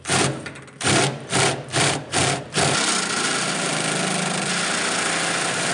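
Cordless drill running a step bit into the steel wall of a pickup-truck bed, enlarging a pilot hole toward 1 inch. It starts with about six short trigger bursts, then from about two and a half seconds in runs steadily as the bit cuts through the sheet metal.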